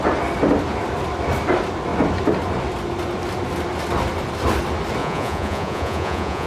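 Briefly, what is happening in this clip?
Tram running along its line, heard from the driver's cab: a steady rumble of motor and wheels on rail, broken by irregular clicks and knocks as the wheels pass over rail joints.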